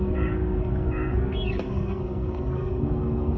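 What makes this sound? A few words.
duck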